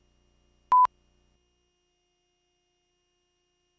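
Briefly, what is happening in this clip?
Countdown-leader beeps.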